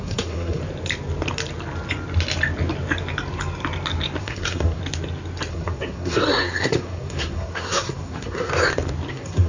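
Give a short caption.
Close-miked eating of spotted babylon snails (keong macan) in chili sauce: meat sucked from the shells and chewed, with shells clicking against a glass plate. A steady low hum runs underneath.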